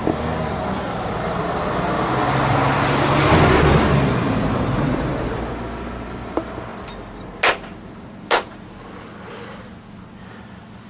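A car passing on the road, swelling to its loudest about three and a half seconds in and then fading. Then two sharp hand claps about a second apart, the ritual claps of worship at a Shinto shrine.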